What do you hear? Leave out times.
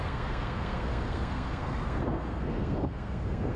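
Steady road and traffic noise heard from a car moving through city traffic, with engine and tyre rumble and some wind on the microphone.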